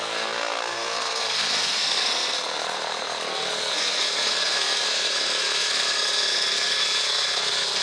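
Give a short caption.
Small motorized-bicycle engine running and pulling away.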